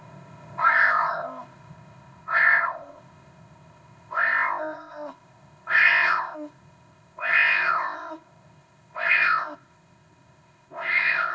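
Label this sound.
cat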